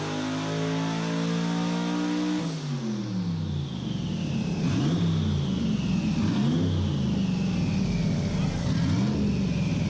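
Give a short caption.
A twin-turbocharged LSX 427 V8 makes a full-throttle pull on a chassis dyno on about 10 psi of wastegate-spring boost.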